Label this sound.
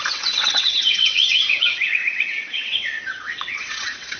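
toy motor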